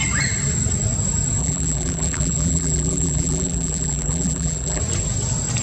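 Insect calling with one steady high-pitched tone over a constant low rumble, with a sharp click just after the start.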